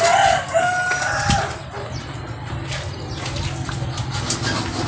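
A rooster crowing once, lasting about a second and a half at the start.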